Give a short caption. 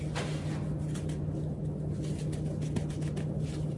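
Soft rustling and patting of gloved hands pressing a salmon patty into a loose cornmeal-and-flour coating in a glass dish, over a steady low hum.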